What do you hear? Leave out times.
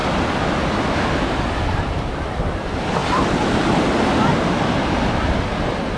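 Sea surf breaking and washing up the beach in a steady rush, with wind buffeting the microphone.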